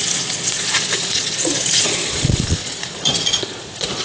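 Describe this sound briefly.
Hot olive oil sizzling in a frying pan as fried sardines are lifted out with metal tongs and laid in an earthenware dish, with a few clicks and knocks of the tongs.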